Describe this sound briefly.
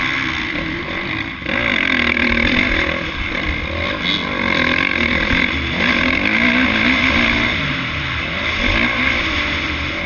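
Motocross dirt bike engine heard from on board the bike, revving up and down with the throttle, mixed with wind rush.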